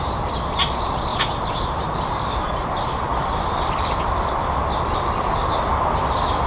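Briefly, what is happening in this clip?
Wild birds calling and chirping around a backyard feeder, with a few sharp taps and clatters.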